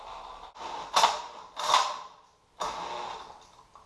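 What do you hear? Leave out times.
Hand tool working on a small Briggs & Stratton engine.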